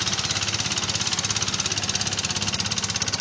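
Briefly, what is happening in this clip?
Zaaga Inotech mini rice combine harvester running steadily as it drives through standing rice, a low engine drone under a steady machinery hiss.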